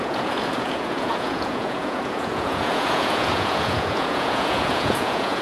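Storm wind roaring through the garden in strong gusts, swelling louder about two and a half seconds in. One sharp tap about four and a half seconds in.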